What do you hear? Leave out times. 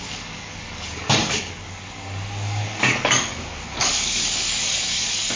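Tyre-shop work sounds: knocks and clunks as a wheel is handled and set on a tyre changer, over a steady low hum.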